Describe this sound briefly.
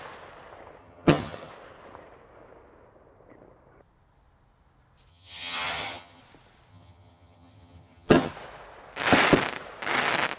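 Funke Super Gemini double-bang skyrockets fired one after another.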